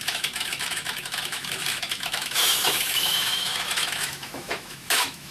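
Fast typing on a computer keyboard: a steady patter of key clicks, with two louder strikes near the end.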